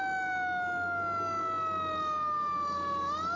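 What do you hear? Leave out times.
Several emergency-vehicle sirens wailing at once, their pitches rising and falling slowly and overlapping, over a low vehicle rumble.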